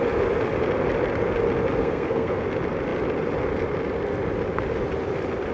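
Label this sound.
drone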